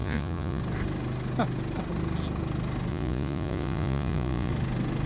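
Boat's outboard motor idling steadily, a low even hum, with a light click about one and a half seconds in.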